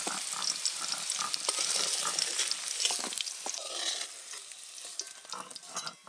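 Hot oil sizzling in a wok of frying potato, brinjal and taro pieces while a metal spatula scoops them out, clicking and scraping against the metal. The sizzling dies down about halfway through, leaving scattered clinks of the spatula and plate.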